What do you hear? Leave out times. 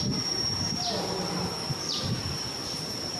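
Cicada droning on one high, steady note.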